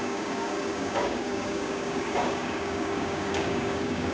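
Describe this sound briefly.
CNC lathe drilling SS316 stainless steel with a twist drill under flood coolant: the steady hiss and splash of coolant spraying over the spinning workpiece, over a steady machine hum.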